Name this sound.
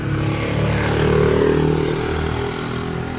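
vehicle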